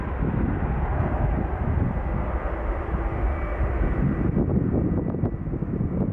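Boeing 787-8 Dreamliner's twin turbofan engines at takeoff thrust during the takeoff roll: a steady, deep rumble.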